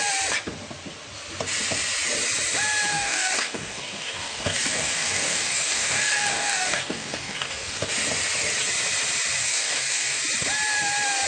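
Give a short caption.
Automatic linear capping machine running through its cycle.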